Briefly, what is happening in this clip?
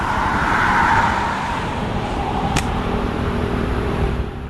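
A road vehicle passing.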